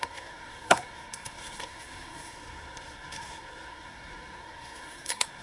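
Small craft scissors snipping white cardstock to cut slits up to the score lines and miter the corners: a few short, crisp snips about a second in, then two or three more near the end.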